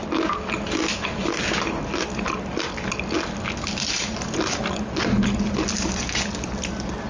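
Close-miked crunching and chewing of crispy fried chicken breading, with many sharp crackles. Later, the breading crackles as a fried chicken piece is pulled apart by hand.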